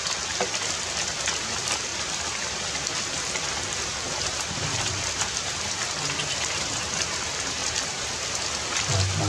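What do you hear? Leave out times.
Steady rain falling, a dense even hiss with many individual drops ticking on surfaces.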